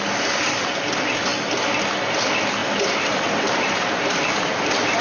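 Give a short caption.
Automatic tea bag packing machine running: a steady mechanical clatter from its rotary tag wheel and feed mechanisms, with a faint regular ticking.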